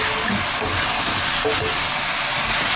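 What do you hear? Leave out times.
Fried cutlassfish pieces being tossed through sizzling red chili-paste sauce in a pan. A steady sizzle runs under repeated scrapes and clicks of a metal spoon and a silicone spatula against the pan.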